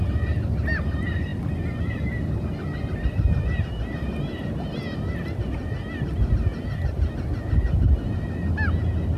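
A flock of birds calling continuously, with many overlapping calls and a couple of short rising cries, over a low rumble with a few bumps.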